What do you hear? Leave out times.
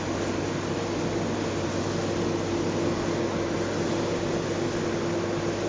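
Diesel engine of a heavy logging machine running steadily, a constant hum under a wide wash of mechanical noise.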